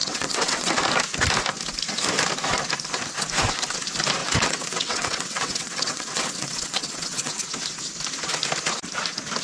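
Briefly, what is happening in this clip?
Irregular rustling and crackling of dry material, a dense run of small clicks with a few louder snaps.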